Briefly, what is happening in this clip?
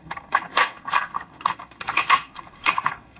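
Hinged plastic cassette case being handled and opened: a string of sharp plastic clicks and clacks.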